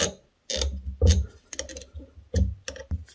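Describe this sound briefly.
Gloved hands handling the cast-iron lower body of a Bosch K-Jetronic fuel distributor.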